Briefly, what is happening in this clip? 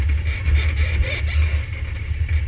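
An ATV engine running steadily, with a constant low drone.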